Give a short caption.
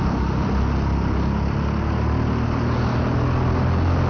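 Go-kart's small petrol engine running close under the driver, its pitch rising and falling as the throttle goes on and off through the corners.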